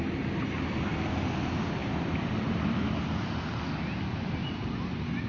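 Steady outdoor noise of wind buffeting the microphone, with a rumble of road traffic underneath.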